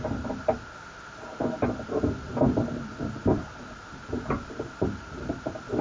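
Irregular knocks and clicks heard underwater through a submerged camera sitting in a crab pot, about a dozen in uneven succession, the loudest a little under two and a half seconds in and again between two and a half and three and a half seconds in, over a steady faint high-pitched hum.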